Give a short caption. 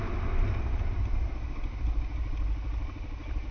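Motorcycle running along a dirt road, its engine heard under a steady rush of riding wind on the camera's microphone. The sound changes abruptly a few times where the footage cuts.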